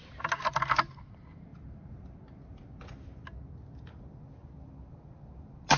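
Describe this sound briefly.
Pre-charged pneumatic air rifles firing at a benchrest line: a string of sharp cracks.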